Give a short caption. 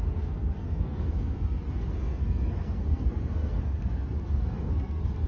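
Freight cars rolling past, a steady low rumble of wheels on rail, with faint high tones now and then that drift slowly in pitch.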